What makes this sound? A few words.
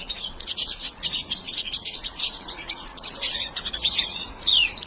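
goldfinch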